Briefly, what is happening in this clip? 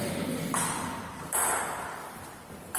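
Table tennis ball clicking in a handful of scattered hits rather than a steady rally, each ringing out in the hall's long echo.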